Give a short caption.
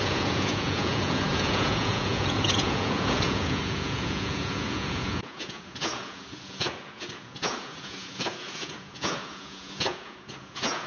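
Pneumatic reinforcing-mesh welding machine working.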